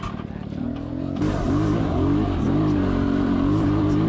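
SWM enduro dirt bike's engine running as the bike rides along, lower and uneven for about the first second, then a louder, steady engine note about one and a half seconds in, its pitch wavering slightly with the throttle.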